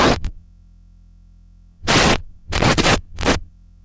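Very loud, harsh bursts of distorted noise from a heavily edited audio track. One burst comes at the very start, and after a gap a cluster of short bursts, scratchy like a zipper, comes about two to three and a half seconds in.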